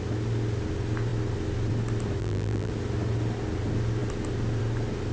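A few faint computer mouse clicks, one at the start and then pairs about two and four seconds in, over a steady low hum.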